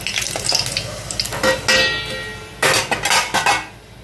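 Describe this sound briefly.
A stainless-steel slotted spoon scrapes and clinks in a steel kadai of frying oil as a fried kachori is lifted out, over faint sizzling.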